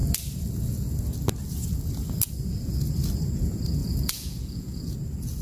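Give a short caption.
Small fire of dry pine needles and twigs burning.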